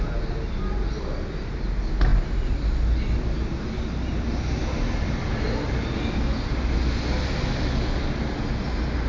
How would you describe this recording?
In the temple, Very hot weather, Traffic Sound